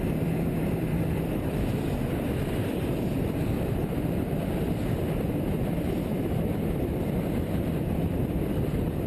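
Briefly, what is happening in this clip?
Sport motorcycle riding at low freeway speed: steady wind rush over the microphone with the engine's low hum underneath, held at fairly even revs.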